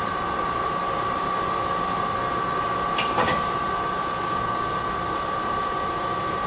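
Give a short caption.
Warner & Swasey No. 5 ram-type turret lathe running with a steady whine and hum.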